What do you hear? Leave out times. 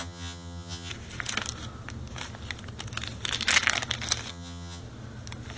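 Pages of a handmade paper journal being turned by hand.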